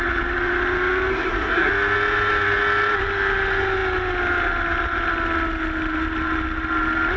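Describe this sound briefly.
Racing motorcycle's engine running hard at high revs, its pitch rising and falling gently with the throttle through the corners, over heavy wind rumble on the microphone.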